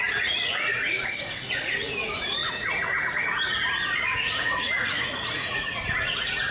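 White-rumped shamas (murai batu) singing, several songs overlapping in a dense, continuous mix of loud whistled phrases, quick sweeps and rapid chattering notes.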